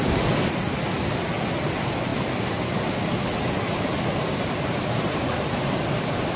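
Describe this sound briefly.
A rain-swollen, muddy stream rushing and churning in white water over pitted rocks: a steady, unbroken rush.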